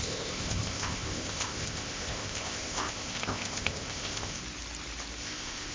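Steady heavy rain falling on wet ground and rubber mats, with single drops striking close by as scattered sharp ticks.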